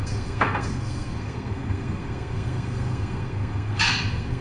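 Steady low room hum, with a few brief light clinks of kitchenware about half a second in and near the end.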